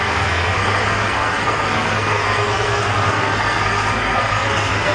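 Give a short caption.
Wheel loader's diesel engine running steadily as it lifts and swings a rail track panel.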